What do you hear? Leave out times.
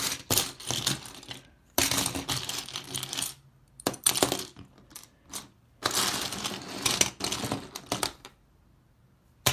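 Loose plastic LEGO bricks clattering and rattling as a hand rummages and sifts through a pile of them, in about five bursts with short pauses between.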